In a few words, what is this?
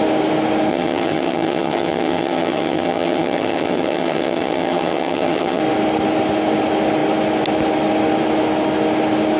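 motor hum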